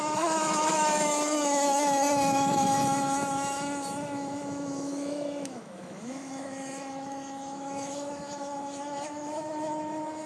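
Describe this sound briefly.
Radio-controlled speedboat running at speed.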